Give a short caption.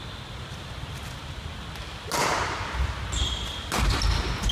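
Badminton rally: sharp cracks of rackets striking the shuttlecock, each echoing through the hall, mixed with sport shoes squeaking on the wooden floor and thuds of footfalls as the players lunge.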